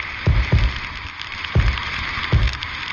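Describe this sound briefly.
Skis hissing and sliding over wet snow during a downhill run, with wind rushing over the camera microphone.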